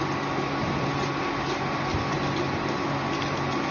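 Wooden spatula scraping and stirring whole spices on a dry tava as they roast, over a steady appliance-like hum.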